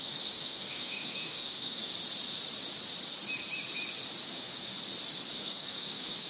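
Chorus of many male Cassin's 17-year cicadas (Magicicada cassini) calling together as one steady high hiss. The chorus swells, fades a little around the middle and swells again, the roughly five-second sound cycle made by the males calling in step.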